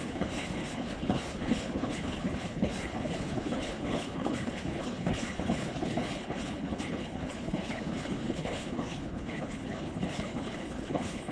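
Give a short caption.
A long rake of Cemex bogie hopper wagons on a stone train rolling past, the wheels giving a steady clatter over the rails at the junction.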